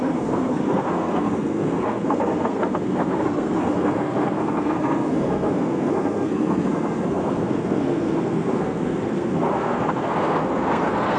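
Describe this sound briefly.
Steady rush of wind over the microphone and the drone of a motorbike riding at speed along a road, with no break or change in pace.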